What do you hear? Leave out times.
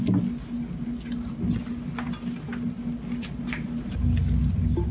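A silicone spatula folds thick muffin batter and shredded carrot in a glass bowl: soft squishing with scattered light taps and scrapes against the glass.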